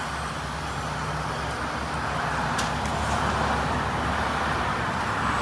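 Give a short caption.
Car driving: steady road and engine noise heard from inside the cabin.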